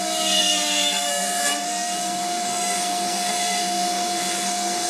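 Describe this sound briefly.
Handheld wood router running, plunging into and cutting a circular groove in a wooden disc, with a steady high tone over the hiss of the cut.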